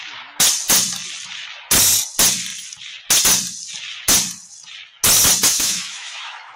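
Rapid semi-automatic rifle fire: about a dozen shots in quick pairs and strings, each crack followed by a rolling echo, the last of which fades out near the end.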